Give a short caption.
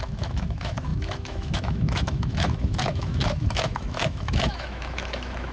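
Hooves of a line of heavy draft horses walking on a paved path, many uneven overlapping clip-clops.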